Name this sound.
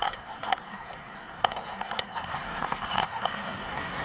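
skis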